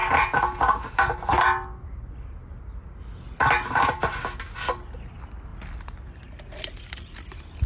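Metal fuel cap clinking and scraping against the steel tank's filler neck as it is set in place and twisted shut. The sound comes as two bursts of sharp metallic clicks with a brief ring, then lighter, higher clicking near the end.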